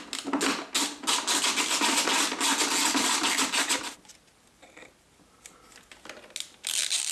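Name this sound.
ratchet wrench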